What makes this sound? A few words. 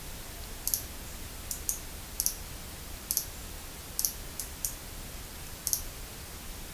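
computer mouse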